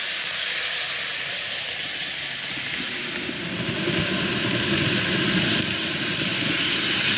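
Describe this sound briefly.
N-gauge model of a JR 485 series 3000 train running on canted model track.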